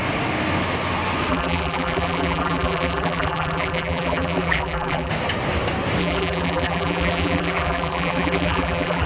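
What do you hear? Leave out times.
Freightliner Class 66 diesel locomotive hauling an intermodal container train.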